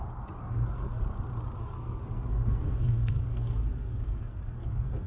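Bicycle riding along a paved road: a steady low rumble of tyres on the asphalt and wind on the microphone.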